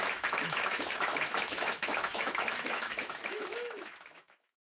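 Small audience applauding with dense, rapid clapping, fading out about four seconds in. A voice briefly calls out just before the fade.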